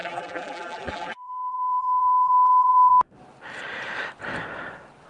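A single high, steady bleep tone edited into the soundtrack, replacing all other sound. It swells louder for about two seconds and cuts off with a click. Steady outdoor background noise comes before and after it.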